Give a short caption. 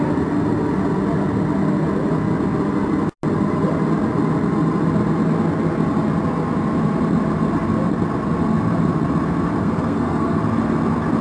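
Alstom NS-16 metro train running, heard from on board: a steady rumble and whir with faint running tones.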